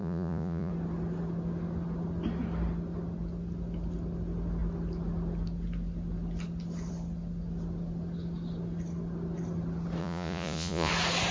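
Steady low hum, with faint rustles and small clicks of a long-haired cat grooming and licking its fur, and a louder brushing rustle lasting about a second near the end.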